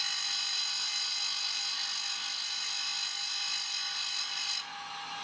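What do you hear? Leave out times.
Electric motor driving a tool and cutter grinder's grinding spindle, running with a steady whine.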